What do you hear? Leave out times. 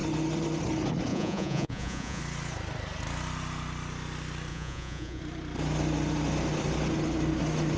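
Polaris Hammerhead Mudhead 208R go-kart's 208 cc single-cylinder four-stroke engine running at steady throttle, loud and close.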